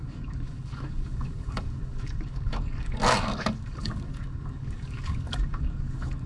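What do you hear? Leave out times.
Small waves lapping and slapping against a fishing boat's hull in irregular little splashes over a steady low wind rumble.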